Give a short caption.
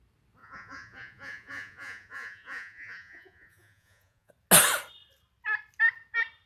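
A displaying domestic tom turkey gobbling.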